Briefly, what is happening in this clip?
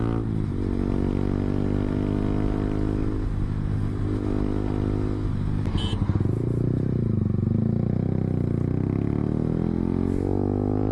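Yamaha R15M's single-cylinder engine running through an SC Project full-system aftermarket exhaust, heard from the rider's seat at speed.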